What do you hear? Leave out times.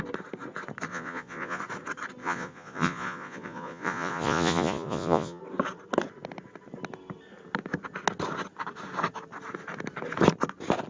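Irregular scratching, scraping and clicking of loose stones and grit underfoot or under wheel while moving over a rocky dirt track, with rubbing against the microphone.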